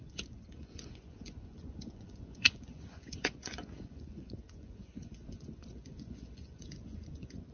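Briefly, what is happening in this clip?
Wood campfire crackling, with scattered sharp pops over a low steady rumble.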